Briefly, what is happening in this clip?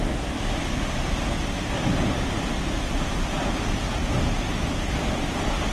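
Tall waterfall's falling water: a steady, loud rushing noise with no let-up.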